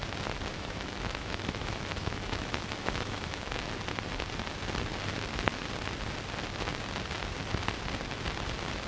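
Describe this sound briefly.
Hiss and crackle of a silent film transfer with no soundtrack, over a steady low hum.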